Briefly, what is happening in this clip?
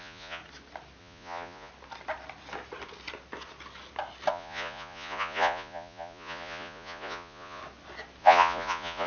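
Thin white cardboard box insert being handled and opened: irregular scrapes, taps and rustles of paperboard.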